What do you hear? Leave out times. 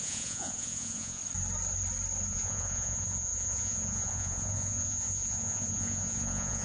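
Insects trilling in one steady, high, unbroken tone.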